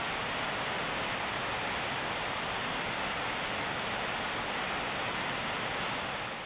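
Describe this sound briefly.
A tall plunge waterfall pouring into its pool: a steady, dense rush of falling water.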